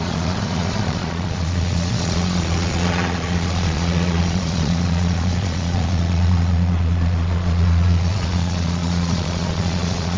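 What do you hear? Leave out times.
Ford FE V8 of a 1973 Ford F100 pickup running under way, heard from inside the cab. Its note steps lower and back up a few times as the truck changes speed.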